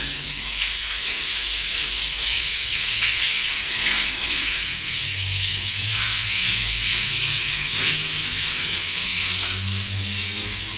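Plastic trowel rubbing and pressing fine-grained decorative plaster on a wall: a steady scraping hiss that goes on stroke after stroke.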